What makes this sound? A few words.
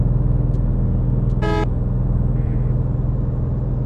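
vehicle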